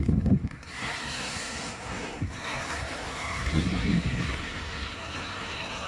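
Toy radio-controlled speedboat's electric motor starting up about half a second in and whirring steadily as the boat runs across the water, its pitch dipping briefly about two seconds in.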